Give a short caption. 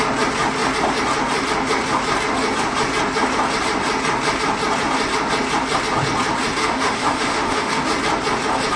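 Starter motor cranking a freshly built air-cooled Volkswagen flat-four engine at a steady, even rate without it firing: the ignition coil is disconnected and the throttle held wide open, so the engine is only turned over to pump oil through it before its first start.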